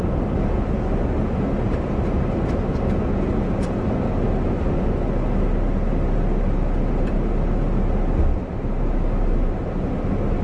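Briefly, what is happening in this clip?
Car running, a steady low noise of engine and road heard from inside the car.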